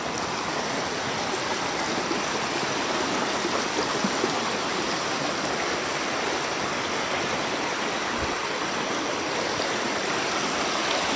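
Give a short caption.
Shallow rocky creek running and splashing over stones, a steady rush of water.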